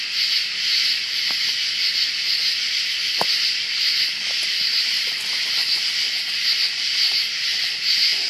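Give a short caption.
Steady, high-pitched chorus of night insects with a fast flutter, broken by a few sharp clicks and scuffs as two nine-banded armadillos scuffle on gravel.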